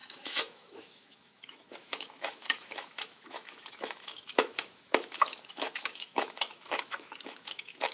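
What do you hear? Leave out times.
Close-miked mukbang chewing of raw seafood dipped in red sauce: dense, irregular wet clicks and crunchy bites.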